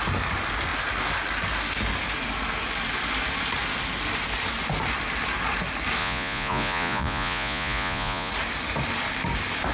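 Smoked fish, leeks and okra sizzling steadily in oil in a non-stick frying pan. Short scrapes and knocks of a wooden spatula stirring them come through, more often near the end.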